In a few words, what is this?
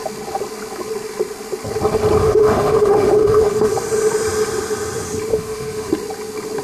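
scuba bubbles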